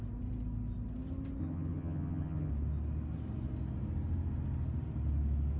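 Alexander ALX400 double-decker bus driving along, heard from the upper deck: a steady low engine and road rumble that swells near the end. A faint high whine rises from about one and a half seconds in.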